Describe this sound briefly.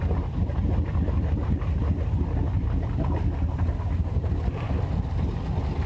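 Vehicle engine running steadily at low revs.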